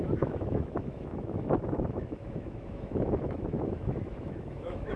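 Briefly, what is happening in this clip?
Wind buffeting the phone's microphone: a steady low rumbling noise that rises and falls in gusts, with snatches of voices nearby.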